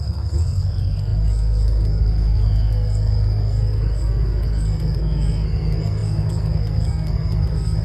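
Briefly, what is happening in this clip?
Crickets trilling, one steady high-pitched drone.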